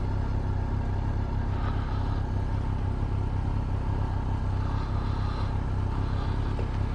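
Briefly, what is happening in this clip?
Kawasaki GTR1400's inline-four engine idling steadily while the bike stands still, with a few brief soft rustles over it.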